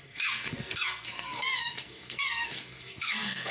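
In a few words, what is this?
squeak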